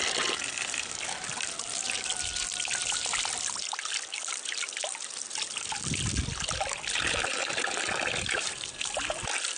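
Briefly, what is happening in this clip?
A stream of running water pours and splashes into an aluminium basin of water as carrots and celery are rinsed under it by hand. The splashing swells and eases as the hands and vegetables move in and out of the stream.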